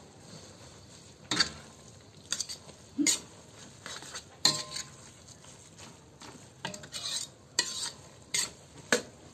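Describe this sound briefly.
Spatula stirring glass noodles and vegetables in a metal wok, with irregular scrapes and knocks against the pan, a few of them ringing briefly, over a faint sizzle.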